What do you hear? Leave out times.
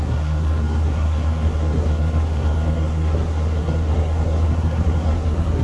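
Scania single-deck bus's diesel engine running steadily under way, a loud low drone heard inside the passenger cabin from the back seats.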